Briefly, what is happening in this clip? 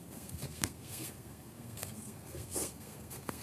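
A checked cotton blanket rustling as it is pulled straight and smoothed over a floor mattress, with a few light sharp taps and knocks in between.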